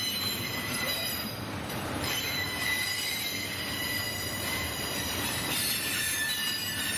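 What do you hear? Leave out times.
Double-stack intermodal well cars rolling slowly past on steel rail, with a steady rumble of wheels on the track. A high-pitched wheel squeal of several thin, steady tones rings over it.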